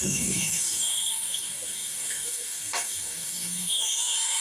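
Electric angle grinder cutting into the steel edge of an iron folding door, a steady high-pitched whine. It eases off a little in the middle and bites in harder again near the end.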